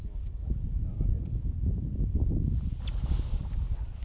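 Wind buffeting the action camera's microphone: a rough low rumble throughout, with a lighter hiss joining about three seconds in.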